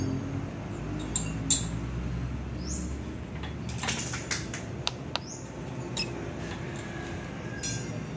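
Steady low background hum with a few scattered short clicks and brief high chirps.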